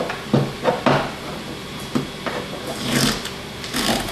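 Packing tape being picked at and pulled off a plastic-wrapped box: scattered crinkling and light ticks, the two sharpest about half a second in, and a short rustle near the end.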